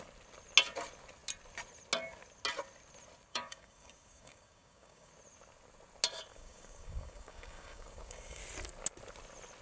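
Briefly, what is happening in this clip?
Soup simmering in an aluminium pot on a portable gas stove.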